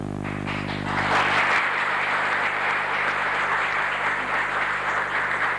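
Audience applause breaking out about half a second in and continuing, over a steady low drone that fades as the clapping builds.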